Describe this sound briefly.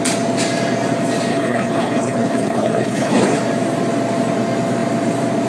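Steady machine hum with a constant tone running through it, broken by a few short knocks.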